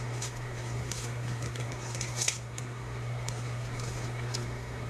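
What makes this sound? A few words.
card pack wrapper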